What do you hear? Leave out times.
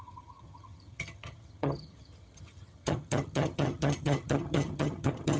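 Wooden pestle pounding galangal in a mortar: two separate thuds.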